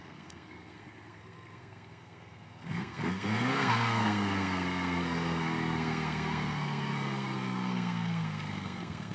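Mitsubishi Sigma GH wagon's 2.6-litre Astron four-cylinder idles, then is revved hard about two and a half seconds in for a burnout. The revs peak and then sag slowly under load for about five seconds, with a rushing noise of spinning tyres, before it backs off near the end. The revs falling away show the old 2.6 lacks the power to hold a burnout.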